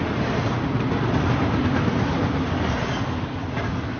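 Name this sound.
freight train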